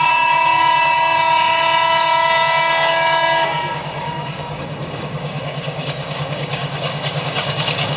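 Indian Railways locomotive horn sounding one long, steady blast that cuts off about three seconds in, followed by the rumble of an approaching train growing slowly louder. A low pulsing hum runs underneath.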